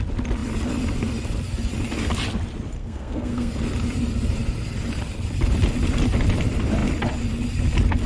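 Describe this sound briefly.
Hardtail mountain bike riding fast down a dirt trail: tyres rumbling over the dirt, chain and frame rattling over bumps, and wind rushing over the camera microphone. Over it runs a steady buzz, the rear freehub ratcheting while the bike coasts.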